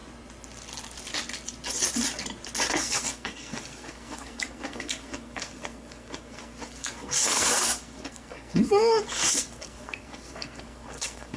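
Close-up eating sounds: chewing and crunching on cabbage kimchi and black-bean instant noodles, in scattered bites and wet mouth clicks. The loudest is a longer noisy burst about seven and a half seconds in.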